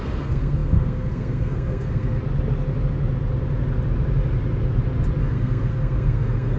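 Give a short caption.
Steady low rumble of street traffic.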